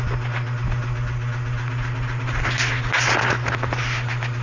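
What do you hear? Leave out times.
Steady low hum of background noise with a few faint clicks and a short rustle.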